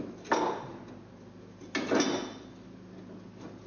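Metal clanking as a large steel C-clamp is fitted onto a front brake caliper, ready to push the caliper piston back. There are a couple of knocks near the start and a louder clank about two seconds in.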